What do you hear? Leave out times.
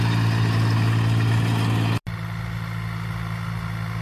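Engine of a farm machine running steadily, with two abrupt breaks where the sound drops and resumes at a slightly different level and tone.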